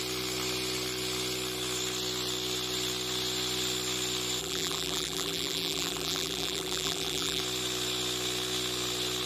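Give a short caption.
Honda CD 70 motorcycle's single-cylinder four-stroke engine running at a steady speed, belt-driving a tubewell pump, with water gushing from the discharge pipe into a concrete tank.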